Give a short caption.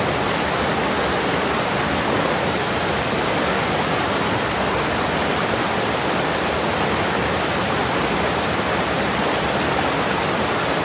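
Steady rush of water pouring over a low concrete weir into churning white water below.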